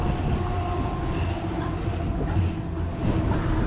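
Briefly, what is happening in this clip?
Boat motor running steadily at trolling speed, a deep rumble with a held hum over it, mixed with wind and water noise.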